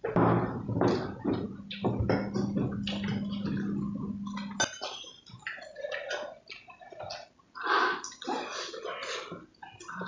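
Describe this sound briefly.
Metal forks clinking and scraping on ceramic plates in short, irregular clicks, with slurping and chewing as spicy instant noodles are eaten.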